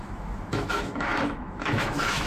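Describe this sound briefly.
Handling noise: light rustles and knocks as a Starlink cable and its plastic plug are picked up and moved about on a desk.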